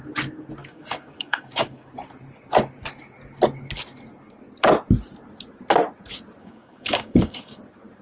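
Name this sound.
slime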